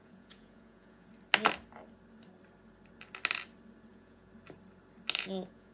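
Small metal clinks from a metal pin being handled and tested: a sharp click about one and a half seconds in and a brighter clink about three and a half seconds in.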